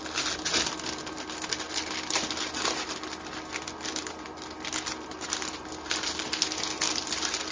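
Packaging of a diamond painting kit crinkling in many short crackles as it is handled, over the steady hum of an Air Buddy dryer running in the background.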